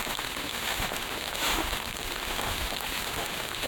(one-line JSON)
{"title": "Netzow, Templin, Deutschland - walking in the forest, raining", "date": "2016-12-18 13:35:00", "description": "walking through a forest near village Netzow, it's cold and raining\n(Sony PCM D50, OKM2)", "latitude": "53.16", "longitude": "13.48", "altitude": "76", "timezone": "GMT+1"}